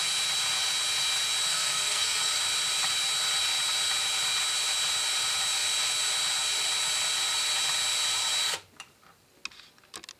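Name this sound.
milling machine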